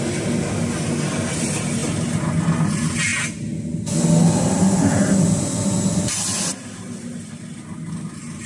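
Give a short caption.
CNC metal spinning machine running as it turns and forms a sheet-metal fan impeller shroud: a steady mechanical hum with high whining tones.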